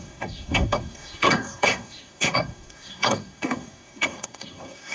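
Hand tools working on the steering tie rod end of a 2002 Chevy truck's front end: a run of sharp metallic clicks and clanks, uneven, about two a second, some ringing briefly.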